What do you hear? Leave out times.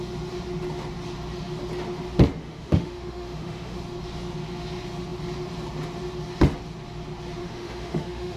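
Bread dough being divided and weighed: sharp knocks of a metal bench scraper on a stainless-steel worktable, about ten at irregular intervals, over a steady hum of kitchen equipment.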